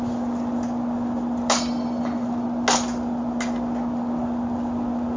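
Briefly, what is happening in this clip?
Weapon blows in a full-contact armoured sword fight.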